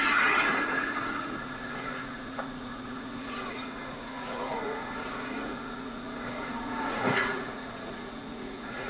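Road traffic passing, one vehicle about half a second in and another late on, over a steady hum.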